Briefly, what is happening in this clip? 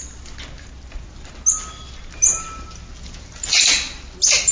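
Polar bears growling in three rough, loud calls. After a short pause, a meerkat gives a string of short, high chirps.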